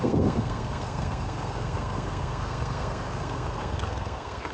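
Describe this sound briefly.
Motorbike engine running steadily at low speed.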